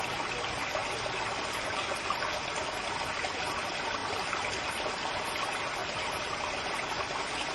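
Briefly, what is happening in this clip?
Shallow forest stream flowing steadily over rocks, a faint even rush of water.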